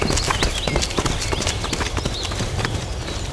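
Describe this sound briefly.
Footsteps of several people running on a dirt path: a quick, uneven patter of light footfalls that fades as the runners move away.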